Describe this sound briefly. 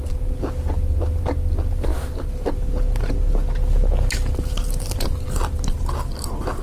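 Close-miked chewing and biting of crispy fried pork, a steady run of irregular crunches and wet mouth clicks.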